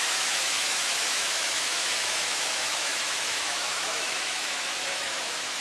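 Water falling in many thin streams down a tall man-made water wall, a steady, even hiss.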